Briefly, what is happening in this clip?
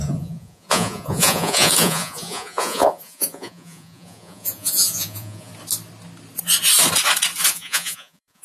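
Intermittent scraping and rustling of hand work on a foam model plane.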